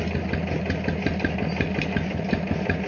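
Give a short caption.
An engine running steadily at idle, with a rapid, even pulse.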